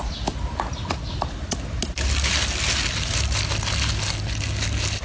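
Wooden pestle pounding in a clay mortar: sharp, even knocks about three a second. After an abrupt change, plastic-gloved hands kneading raw chicken pieces in a bowl make a steady crinkling, squishing rustle.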